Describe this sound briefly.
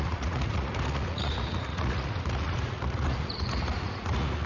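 Basketballs being dribbled on a hardwood court by several players at once, each working two balls: a dense, continuous patter of overlapping bounces, with a few short high squeaks.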